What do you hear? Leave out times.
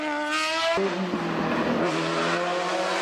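Racing engines of single-seater hill-climb cars revving hard as they pass, the pitch climbing and dropping again and again through gear changes. Several passes follow one another, with abrupt changes where the footage cuts.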